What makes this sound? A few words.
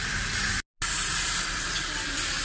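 ambient noise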